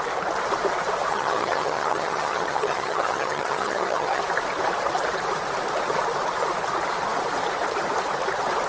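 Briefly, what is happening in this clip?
A shallow, rocky river running over stones and small rapids: a steady, even rush of water.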